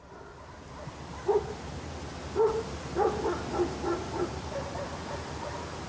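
A dog barking in a run of short barks, the first about one and a half seconds in and the loudest about a second later, over a steady low hum.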